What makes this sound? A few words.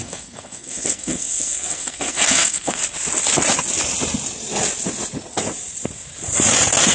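plastic wrap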